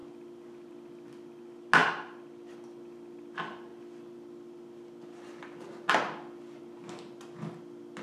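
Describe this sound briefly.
Multi-tool knife blade cutting and prying through a plastic litter-pail lid.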